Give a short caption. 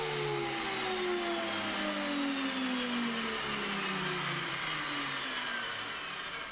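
Chip extractor motor and fan serving a Belmash 2200 thickness planer, running steadily.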